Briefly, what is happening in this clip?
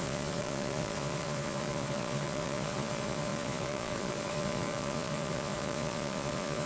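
Studer 31 CNC cylindrical grinder running through a program, its grinding wheel spindle giving a steady whine over a constant hiss and low hum.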